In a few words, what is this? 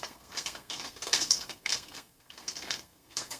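plastic bag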